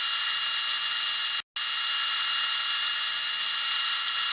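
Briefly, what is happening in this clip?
Metal lathe turning down a shaft.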